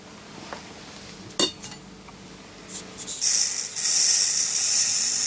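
A sharp metallic click, then a steady high hiss for about two and a half seconds as weighed smokeless rifle powder is poured from a scale pan through a plastic funnel into a brass cartridge case.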